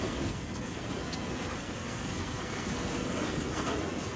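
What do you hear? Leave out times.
Coal hopper cars of a freight train rolling past at close range: a steady rumble with wheels clicking over the rail joints.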